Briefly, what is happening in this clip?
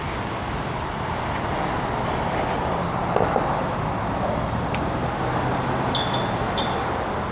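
Tableware clinking at a hot-pot meal.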